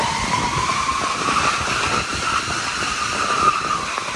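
A stack of plastic moving boxes pushed by hand along a hallway floor, scraping with a drawn-out squeal over a rough grinding rattle. The squeal rises slowly in pitch and dips a little near the end.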